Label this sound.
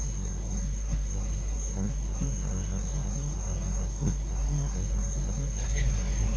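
mains hum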